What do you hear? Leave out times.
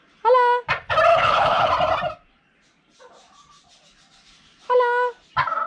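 A group of domestic turkey toms gobbling.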